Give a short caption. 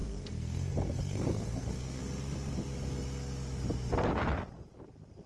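The Yanmar diesel engine of a Thwaites Mach 201 high-tip dumper running steadily under load while its hydraulics lift the skip.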